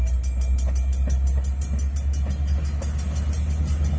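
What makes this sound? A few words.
train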